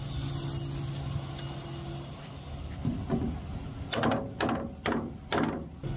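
A rubber mallet hits a wooden block about half a dozen times in quick succession, starting about two and a half seconds in, driving it as a chock against a car's tyre on a steel flatbed deck. Before and after the blows, the tow truck's engine idles with a steady hum.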